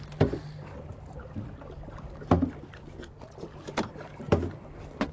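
Boat engine idling with a steady low hum, broken by about five sharp knocks on the boat, the loudest about two and a half seconds in.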